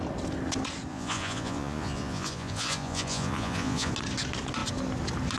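Tennis-court sounds: irregular sharp knocks and clicks of tennis balls bouncing and being struck, several a second, over a steady low hum.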